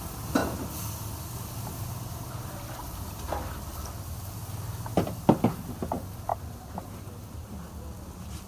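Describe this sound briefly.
A wooden spoon knocking and scraping against a black cooking pot as steaming caramelised sugar is stirred: scattered sharp knocks, clustered a little after the midpoint, over a steady low rumble.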